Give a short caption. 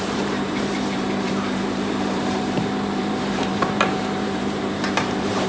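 Gemsy industrial lockstitch sewing machine with its motor humming steadily.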